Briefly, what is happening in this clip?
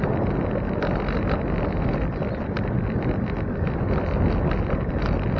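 Wind rushing over the microphone while cycling along a street, a steady low rumble, with scattered light clicks and rattles.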